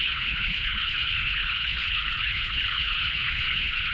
關渡里, Taipei City - Frogs sound
Traffic Sound, Environmental sounds, Birdsong, Frogs
Binaural recordings
Beitou District, 關渡防潮堤, March 2014